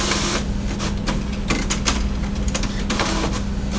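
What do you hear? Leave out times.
Printer running through a print job: a steady low hum with many scattered clicks.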